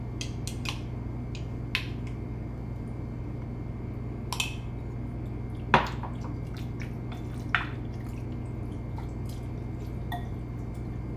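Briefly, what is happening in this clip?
Irregular sharp taps and clinks of a spoon and a glass jug against a glass mixing bowl while chicken is mixed in its marinade.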